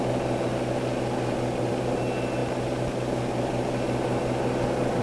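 A steady low hum under an even hiss, with no distinct events.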